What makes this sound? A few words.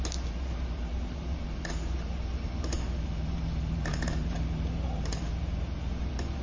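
computer mouse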